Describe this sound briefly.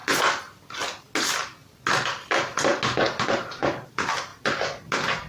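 Hands kneading and squeezing a wet food mixture in a glass mixing bowl.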